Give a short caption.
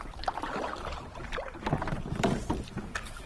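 Water sloshing and splashing around a fishing kayak's hull, with a few sharp knocks and clicks of gear being handled.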